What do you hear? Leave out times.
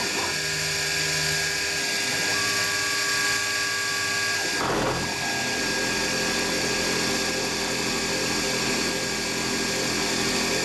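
CNC mini milling machine with a small end mill cutting aluminium: a steady spindle whine over a continuous cutting noise that changes as the cutter moves through the block.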